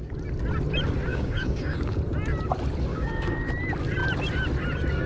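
A flock of gulls calling: many short squealing cries and one longer drawn-out call, over a steady low rumble. A single sharp knock comes near the end.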